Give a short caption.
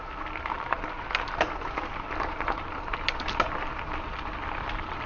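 Fazua e-bike drive running quietly under the crackle of tyres rolling on gravel.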